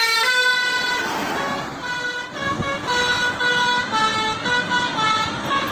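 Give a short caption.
Telolet horn on a tour bus: a multi-tone air horn playing a fast, repeating tune of stepped notes, loudest as the bus passes close, over the noise of road traffic.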